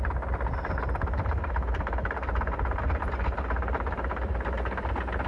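Case crawler excavator travelling, its diesel engine giving a steady low rumble under a dense, rapid clatter of clicks from the moving tracks.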